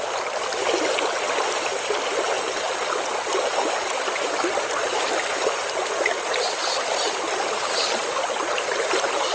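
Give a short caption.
Steady rush of flowing water, like a forest stream, with a few faint high ticks and short whistles over it.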